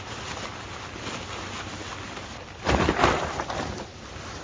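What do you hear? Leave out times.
Fabric of a CampPal one-person tent rustling and crinkling as it is pulled out of its stuff sack.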